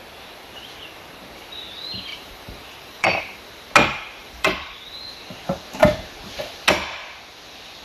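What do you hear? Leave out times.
About ten heavy blows struck at the base of a 20 m dead tree to fell it, each a sharp woody knock. After them comes a loud, dense crackling and crashing as the tree falls through the branches.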